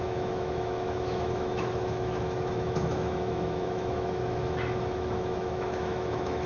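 Room tone: a steady hum with a few fixed tones, and several faint, scattered clicks from a laptop keyboard being used.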